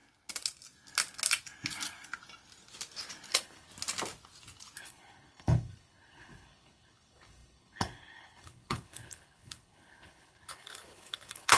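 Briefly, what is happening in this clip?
Kitchen handling sounds around a stainless steel mixing bowl.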